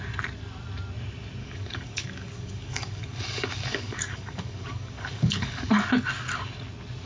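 Close-miked chewing of carne asada fries with shrimp: soft, wet mouth clicks and smacks, with a cluster of louder mouth noises about five and a half seconds in.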